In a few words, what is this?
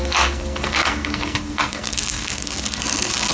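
plastic bag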